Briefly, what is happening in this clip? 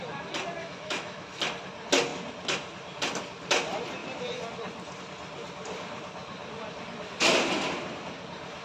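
Hand pouring of concrete into plinth-beam formwork: a run of sharp knocks from iron pans and tools early on.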